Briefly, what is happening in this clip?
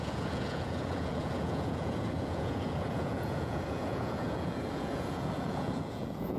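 Norfolk Southern freight train led by GE Dash 9-44CW and Dash 8-40CW diesel locomotives passing.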